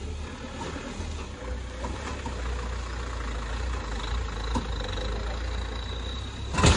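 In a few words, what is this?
jeep engine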